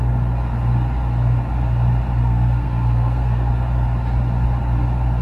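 Steady low mechanical hum with a light hiss underneath, even throughout: the background drone of a motor or appliance running in the room.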